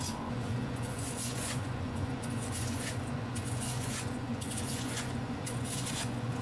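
Kitchen knife cutting through the crisp panko breading of a fried pork cutlet (tonkatsu), in a series of short crunching crackles, over a steady low hum.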